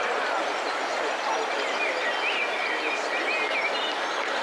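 Steady outdoor hiss of open-air ambience, with a bird chirping a quick wavering phrase from about two seconds in, and two or three sharp clicks near the end.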